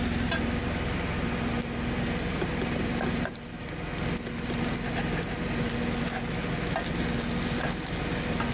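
Cheese omelette sizzling in a frying pan, with a few short scrapes and taps of a spatula against the pan. A steady low hum runs underneath.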